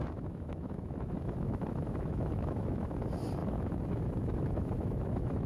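Wind buffeting the microphone while riding fast down a mountain road: a steady low rumble that eases slightly about half a second in.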